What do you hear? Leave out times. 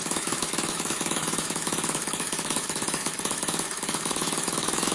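Eachine EM4 miniature vertical water-cooled four-stroke engine running steadily, with a rapid, even firing chatter.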